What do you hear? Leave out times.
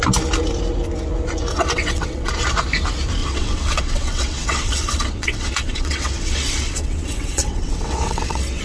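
Eating sounds: a plastic fork scraping and clicking against food and its container, and chewing, over a steady low hum.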